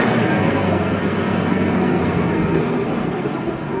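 Steady engine and road noise heard from inside a moving van: a low, even hum under a hiss, easing slightly toward the end.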